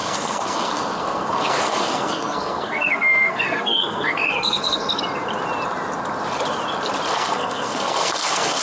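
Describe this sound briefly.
Small birds singing in the reeds, a string of short chirping and warbling phrases repeated again and again over a steady background hiss.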